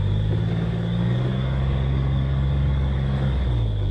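Off-road farm vehicle engine running steadily at low speed, a deep even drone whose note dips briefly near the end.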